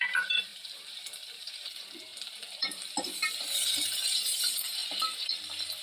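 Sliced onions sizzling in hot mustard oil in an aluminium pot while a metal spoon stirs them, clinking and scraping against the pot several times, with one louder knock near the end.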